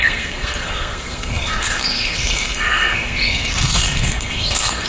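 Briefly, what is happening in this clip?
Small birds chirping and calling over and over, opening with a quick run of about four short chirps, over a low rumbling noise.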